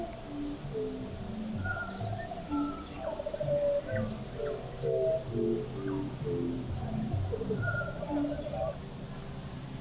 Ghost Barn, Bentonville, Arkansas, USA - Ghost Barn
Sounds emanating from the Ghost Barn at Coler Mountain Bike Preserve captured from the homestead lawn. Leaves rustle overhead.
Benton County, Arkansas, United States, 8 October 2021, 11:05